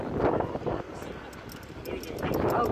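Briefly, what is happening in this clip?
People talking and laughing close to the microphone, the words not made out.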